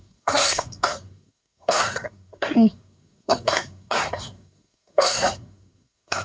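Kitchen knife striking a cutting board as garlic is smashed and chopped: about a dozen irregular heavy knocks, often in pairs, separated by short pauses.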